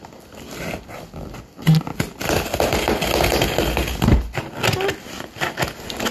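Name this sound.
packing paper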